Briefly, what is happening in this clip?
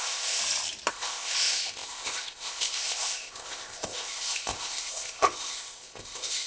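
Dry roasted lentils, red chillies and curry leaves poured from a steel plate into a stainless-steel mixer-grinder jar.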